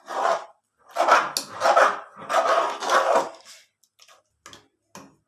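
A steel ladle stirring thick batter in an aluminium pressure cooker. There are three wet, scraping sweeps through the batter, then a few light taps of the ladle against the pot near the end. The batter has thickened on the heat and is starting to stick to the pot.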